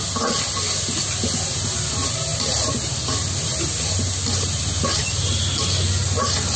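Oil sizzling steadily in a karahi (wok) as a spatula stirs and scrapes the frying food, with irregular clicks of the spatula against the pan.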